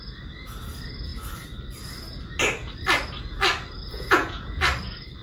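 A young African elephant calf suckling formula from a milk bottle's teat: a run of sharp, short sucking sounds about two a second, starting about two seconds in.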